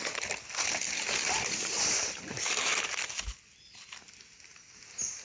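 Dry fallen leaves crunching and rustling as someone steps and crouches through thick leaf litter, for about three and a half seconds. Then it drops to a few faint rustles, with one short high note near the end.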